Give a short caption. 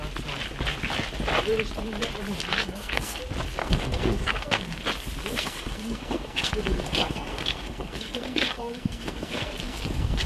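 Footsteps of a group walking on a stony dirt path, many short scuffs and crunches, with indistinct voices under them.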